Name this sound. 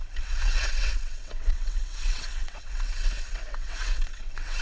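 skis on snow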